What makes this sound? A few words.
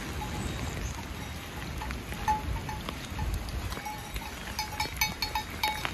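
cowbell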